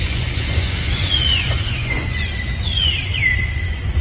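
Outdoor ambience with a steady low rumble, and a bird whistling a few times: high notes gliding down, each running into a held steady note.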